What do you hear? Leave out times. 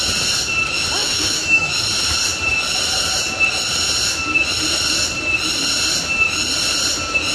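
Cicadas calling in the forest.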